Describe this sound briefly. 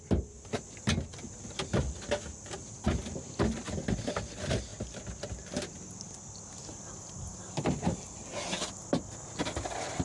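The foam spare-tire tray of a Subaru WRX being handled and set into the trunk well: irregular knocks, taps and squeaky rubs of foam on foam and on the trunk floor.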